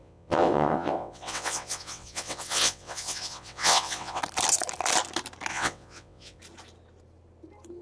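Foil wrapper of a 2017 Topps Tier One baseball card pack being torn open and crinkled by hand: a burst of crackling and crunching from about half a second in that dies away at about six seconds.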